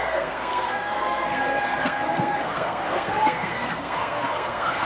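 Football crowd in the stands, many voices shouting and calling out at once, with a few long held calls.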